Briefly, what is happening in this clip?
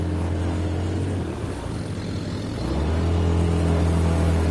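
A 150cc automatic ATV engine running steadily under throttle.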